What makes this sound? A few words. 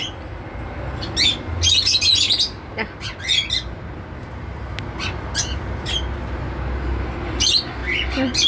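parakeet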